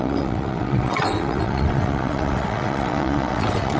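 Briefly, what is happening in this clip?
Diesel engine of a Komatsu PC200-6 hydraulic excavator running steadily as it swings a loaded bucket over a dump truck and dumps sand.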